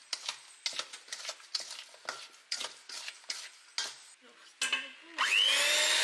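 Irregular clicks and knocks of kitchen utensils against a mixing bowl, two or three a second, then an electric mixer's motor switching on near the end, spinning up with a short rising whine and running steadily through cake batter.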